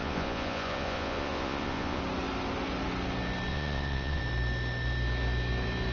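Harsh, heavily distorted noise-punk recording, a loud wall of noise. From about three and a half seconds in it settles into a low drone with several steady, high ringing tones held over it.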